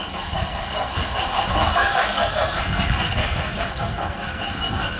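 Toy steam train running on plastic track: a continuous rattling and whirring of its motor and wheels, loudest about two seconds in as it passes close by.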